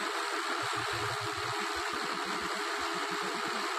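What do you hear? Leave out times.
Jigsaw mounted upside down under a homemade plywood table, running steadily with its trigger locked on while its blade saws through a small wooden workpiece.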